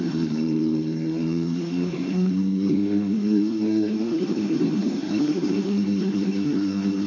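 A motor engine running steadily at low revs, its pitch drifting slightly, with a faint high steady whine above it.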